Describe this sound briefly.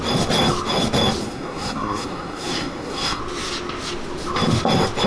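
Repeated rough rubbing and scraping strokes of hand food preparation, uneven in rhythm.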